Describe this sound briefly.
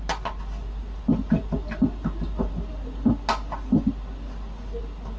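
Paintbrush being rinsed in a water pot: scattered light clicks and knocks of the brush against the pot, with one louder knock late on.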